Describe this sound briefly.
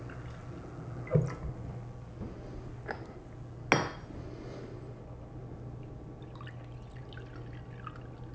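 Glass and ceramic jars clinking and knocking as they are handled and set down on a plastic kitchen scale, with a few sharp knocks among quieter handling. Water is poured and dripping into a jar.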